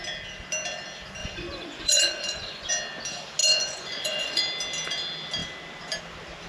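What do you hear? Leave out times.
Cowbells on cows clanging at uneven intervals, with overlapping metallic ringing tones.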